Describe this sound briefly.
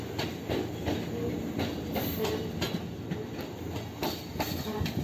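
Fujikyu 6000 series (6700 subseries) electric train pulling away: a steady rumble with the wheels clicking over rail joints and points in quick, uneven runs.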